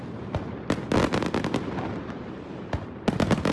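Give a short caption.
Aerial firework shells bursting over and over, sharp bangs that come singly and in quick clusters, with a rolling rumble after them.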